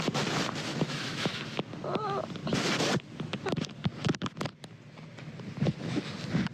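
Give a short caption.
Handling noise: the phone's microphone rubbing and brushing against cloth, a rustling hiss with scattered clicks and knocks, and a couple of brief vocal sounds.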